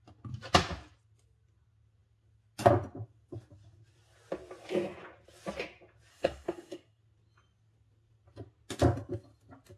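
Irregular knocks, clatters and scrapes as a plastic cutting board and kitchen knife are picked up, moved and set down on a kitchen counter, over a faint steady low hum.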